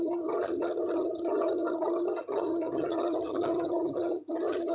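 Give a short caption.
Corrugated board pasting machine running with a steady drone.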